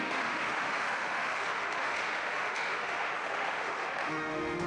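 A congregation applauding: dense, steady clapping that eases a little near the end.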